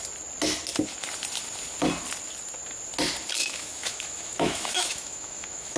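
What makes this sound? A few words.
chopping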